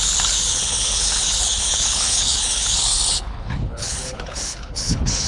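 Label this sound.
spray can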